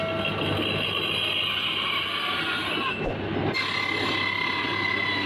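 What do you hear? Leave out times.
Homemade square-tenon cutting machine running: its two electric motors drive the saw blades through V-belts, making a loud steady machine noise.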